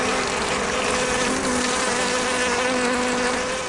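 Honeybee colony in an opened hive, humming steadily.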